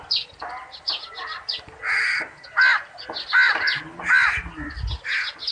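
Crows cawing: a string of short harsh caws, louder in the second half.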